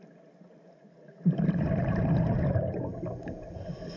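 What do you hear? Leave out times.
A scuba diver breathing through a regulator underwater.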